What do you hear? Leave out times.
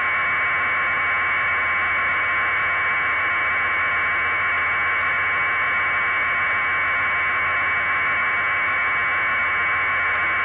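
Steady hiss like radio or broadcast static, with no change or break, narrowed to a band of middle pitches with a faint low hum beneath it.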